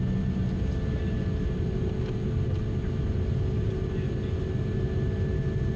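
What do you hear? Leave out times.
Airbus A330-200 cabin noise while taxiing after landing: a steady low rumble from the engines at idle, with a faint steady whine over it.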